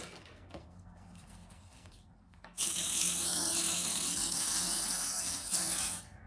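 Fine-mist spray bottle hissing in one continuous spray for about three and a half seconds, then cutting off suddenly, as micellar water is misted over a powdered face in place of a setting spray. A short knock comes at the start.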